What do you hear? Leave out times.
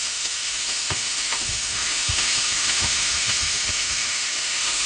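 Onion and garlic frying with seared pork ribs in a pot, sizzling steadily while a utensil stirs and clicks against the pot.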